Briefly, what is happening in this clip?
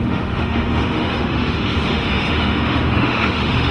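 Suzuki 175 HP four-stroke outboard pushing a Sea Fox 236 walk-around boat at planing speed.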